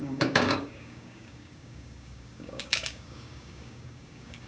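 King crab leg shell clicking and cracking as it is cut and pulled apart by hand: a loud burst just after the start, and a sharper cluster of clicks about three seconds in.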